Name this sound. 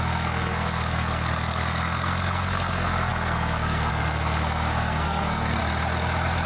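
tractor engine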